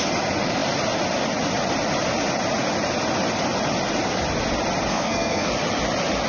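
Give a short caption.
A steady rushing noise, with the sound of flowing water.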